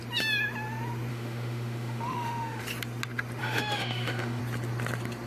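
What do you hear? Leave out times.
A fold-eared tabby kitten meowing: about four short, high meows, each falling in pitch.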